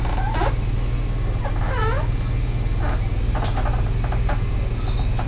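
Motorhome slide-out rooms running outward: a steady low mechanical hum, with short squeaky whines that bend up and down over it a few times.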